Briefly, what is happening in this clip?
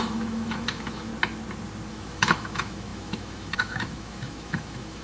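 Scattered light clicks and metallic taps of a wrench and loose parts being worked on a power seat's metal track mechanism.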